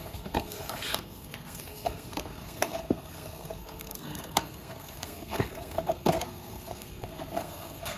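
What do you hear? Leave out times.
A hand rubbing and pressing dry, crumbly gram flour (besan) against a stainless steel bowl, with irregular soft scrapes and ticks of fingers and flour on the steel. The flour is being worked stiff to break up its lumps before water is added.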